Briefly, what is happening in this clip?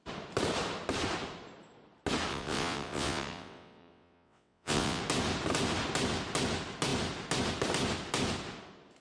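Rapid rifle fire from several shooters firing carbines at once: strings of overlapping shots, each ringing out, broken by short pauses.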